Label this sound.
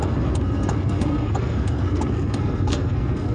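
car interior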